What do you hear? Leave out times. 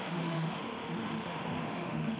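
Electric angle grinder fitted with a sanding disc, running steadily as it sands the face of a wooden door: a constant motor hum with the hiss of abrasive on wood.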